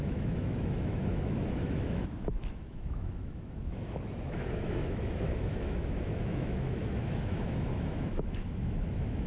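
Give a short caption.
Ocean surf breaking and washing up a sand beach, with wind buffeting the microphone.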